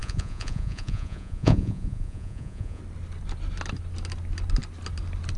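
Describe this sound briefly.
Steady low rumble of a boat at sea, with wind buffeting the microphone and scattered clicks and knocks.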